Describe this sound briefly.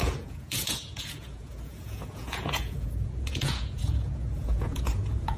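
Thin metal alphabet dies being picked up and set down on cardstock: scattered light clicks and taps, about ten of them spread irregularly.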